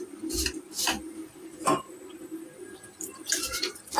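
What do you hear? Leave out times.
Hand mixing flour and water into dough in a ceramic bowl: metal bangles clink irregularly against the bowl, with scraping and rustling of fingers through the flour.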